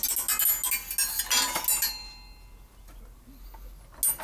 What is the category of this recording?
Sound effects > Objects / House appliances